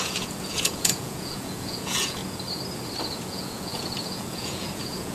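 Insects chirping in a steady, pulsing high trill, with a short rustle at the start and a few light clicks from handling the metal recoil starter housing.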